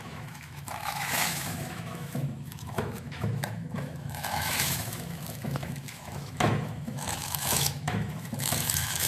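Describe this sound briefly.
Hand-cranked metal meat grinder crushing dry wafer pieces: a continuous, irregular crackling crunch as the crank turns.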